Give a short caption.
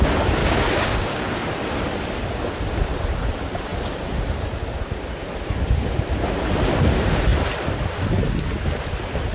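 Strong wind buffeting the microphone with a constant low rumble.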